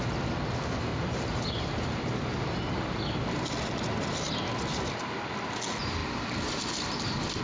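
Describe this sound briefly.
Soft rustles and light ticks of fingers handling the leaves and thin stems of a small tree inside a glass terrarium, scattered irregularly over a faint steady hiss.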